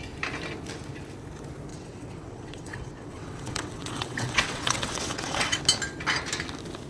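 Footsteps through twigs and forest litter with the light clinking and rattling of carried metal ladder sections, the clicks and knocks coming more often and louder from about halfway.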